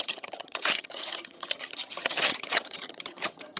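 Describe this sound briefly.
Foil wrapper of a sealed Playbook hockey card pack being torn open and crumpled by hand: a dense run of sharp crinkling and crackling.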